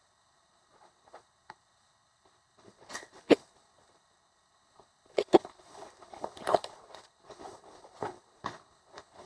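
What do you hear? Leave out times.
Canvas gas mask carrier bags being handled on a cloth.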